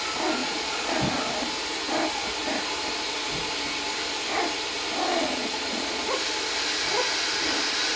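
Three-week-old Lakeland Terrier puppies giving short, faint whimpers and squeaks every second or so, over a loud steady hiss.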